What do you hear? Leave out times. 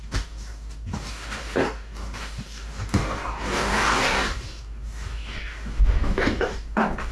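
Unboxing handling sounds: packaging rustling.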